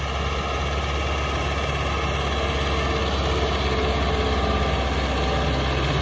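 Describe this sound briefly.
A Mahindra Arjun Novo 75 hp tractor's diesel engine running steadily as it pulls a 36-disc harrow through the soil.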